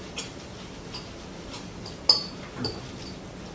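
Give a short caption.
A utensil clinking against a dish while chopped kale, tomatoes, scallions and olives are stirred together: scattered clinks.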